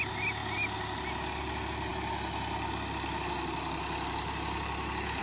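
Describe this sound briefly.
Al-Ghazi tractor's diesel engine running steadily under load as it drags a rear levelling blade through dry, dusty soil.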